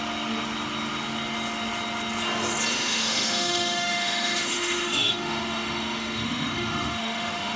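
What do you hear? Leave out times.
CNC router spindle milling a brass plate with a small end mill.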